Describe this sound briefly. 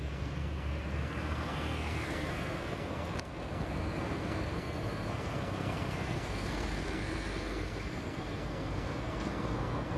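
Heavy diesel trucks and motorbikes passing on a road, a continuous traffic sound of engines and tyres with a deep low rumble.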